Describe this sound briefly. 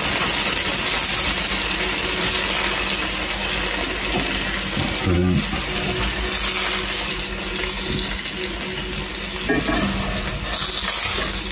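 Steak and black pudding sizzling in a hot cast iron pan that is off the heat, with a few knocks of tongs against the pan.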